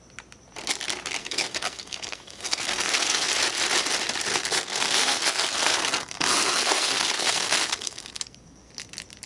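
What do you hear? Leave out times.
A plastic piping bag crinkling and rustling in repeated bursts as it is handled and filled with cookie dough.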